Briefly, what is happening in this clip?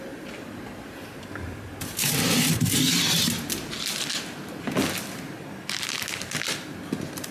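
Room amenities being handled by hand.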